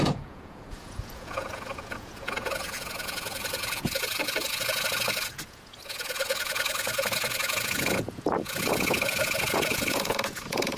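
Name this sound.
saw and chisel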